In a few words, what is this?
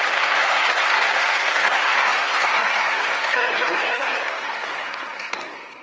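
tennis match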